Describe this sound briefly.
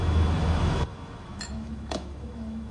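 Seasoning granules poured from a container onto chopped lemongrass and chilies in a wooden mortar.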